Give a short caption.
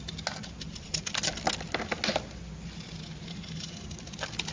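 Utility-knife blade carving and shaving a hard bar of soap: irregular crunchy scraping strokes with crackles as flakes break off, and a few louder snaps.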